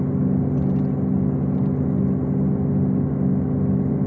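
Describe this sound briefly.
MAZ-251 coach heard from inside the passenger cabin while cruising at steady speed: its diesel engine gives an even, steady drone over tyre and road noise. A few faint clicks of cabin rattle come through now and then.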